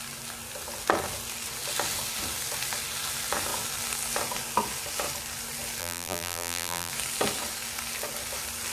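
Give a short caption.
A wooden spatula stirring and scraping a chicken masala in a non-stick frying pan over a steady sizzle of frying.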